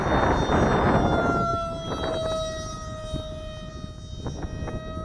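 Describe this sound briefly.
Electric RC jet's Turnigy 2826/6 brushless outrunner motor and 6x4 APC propeller whining steadily overhead, one held pitch with overtones.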